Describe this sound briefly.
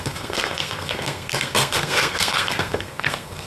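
Plastic sleeve crinkling as hands handle and unwrap a large-format camera lens board.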